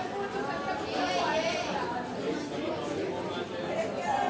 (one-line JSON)
{"title": "Cra 88 con Cll, Medellín, Antioquia, Colombia - Ambiente de cubículos del bloque 10 Universidad de Medellin.", "date": "2021-09-27 11:38:00", "description": "Sonido ambiente de cubículos del bloque 10 de la Universidad de Medellín en la Facultad de Comunicación, se escuchan voces, risas y gritos.\nCoordenadas: 6°13'56.8\"N+75°36'44.8\"W\nSonido tónico: voces hablando.\nSeñales sonoras: risas, gritos e insultos.\nGrabado a la altura de 1.20 metros\nTiempo de audio: 3 minutos con 39 segundos.\nGrabado por Stiven López, Isabel Mendoza, Juan José González y Manuela Gallego con micrófono de celular estéreo.", "latitude": "6.23", "longitude": "-75.61", "altitude": "1578", "timezone": "America/Bogota"}